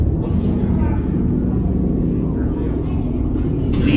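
Steady low rumble and hum of the attraction's starship ambience, with faint voices over it.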